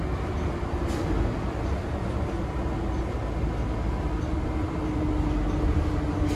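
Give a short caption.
A 2022 Nova Bus LFS city bus under way, heard from inside the cabin: its Cummins L9 inline-six diesel and Allison six-speed automatic drivetrain make a steady low drone whose pitch shifts up and down, with a few sharp clicks.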